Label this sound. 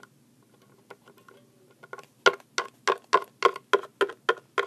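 tapping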